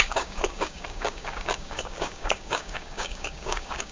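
Close-miked chewing of a mouthful of kimchi, wet crisp crunches coming about four times a second with the mouth closed.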